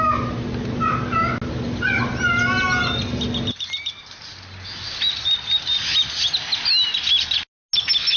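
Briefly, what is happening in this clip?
Young female cat in heat giving her heat call over and over.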